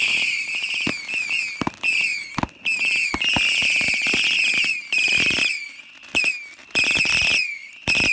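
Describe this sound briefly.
Ground-fired firework batteries going off in a long barrage: a shrill, wavering whistling from whistle effects over rapid crackles and bangs.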